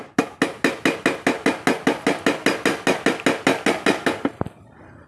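A local monkey-scaring noisemaker struck in a fast, even run of sharp knocks, about six a second, that thins out and stops near the end.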